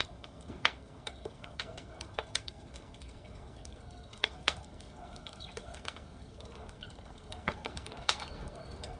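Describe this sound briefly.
Wood fire crackling in a brick wood-fired oven: irregular sharp pops and snaps over a low steady rumble.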